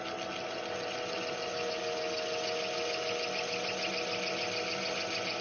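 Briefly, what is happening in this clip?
A DIY CNC lathe runs steadily with a motor whine at several pitches while its tool cuts a 3D-printed ABS part.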